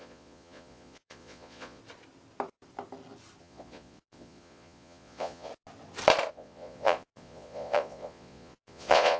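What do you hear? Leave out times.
Irregular scrapes and knocks of a hard bone-shaped dog biscuit dragged and bumped across a wooden floor and against a cardboard box by a hamster.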